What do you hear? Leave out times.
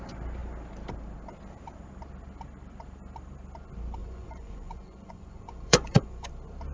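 Car running on the road, heard from inside: a steady low engine and road rumble.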